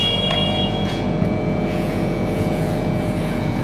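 A yellow sponge eraser rubbing across a whiteboard as the board is wiped clean, a soft, even scrubbing.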